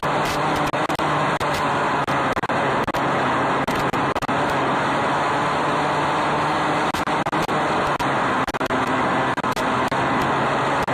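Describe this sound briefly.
270 micro sprint car's engine at racing speed, heard on board: a loud, steady, continuous engine note under heavy noise, with frequent short crackles.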